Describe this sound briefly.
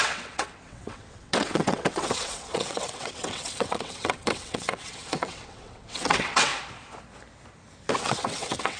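A Bauer Total One NXG hockey stick's blade scraping and clicking on hard outdoor ice as pucks are stickhandled.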